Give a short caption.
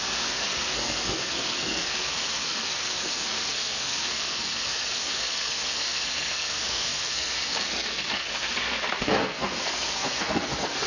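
Heavy rain hissing steadily, with an air conditioner unit humming.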